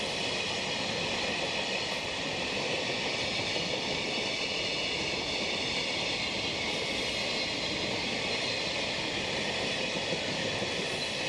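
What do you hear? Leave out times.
JR Freight container train's Koki flat wagons rolling past at steady speed: a continuous rolling rumble and hiss of steel wheels on rail, with faint clicking over rail joints.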